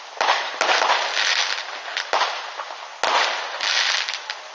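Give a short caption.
Aerial fireworks going off.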